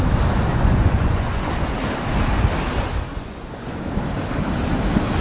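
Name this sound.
wind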